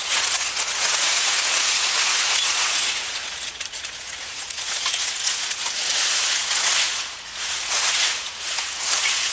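Many wire-linked metal bottle caps rustling and clinking against each other as a bottle-cap sculpture is moved: a dense, continuous patter of small metallic clicks that swells and eases.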